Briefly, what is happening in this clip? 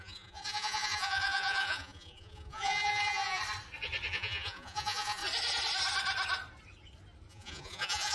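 A goat screaming.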